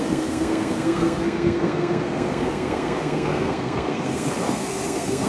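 Meitetsu electric train running past close by along an underground platform: a steady rumble of wheels and running gear with a steady hum from the train.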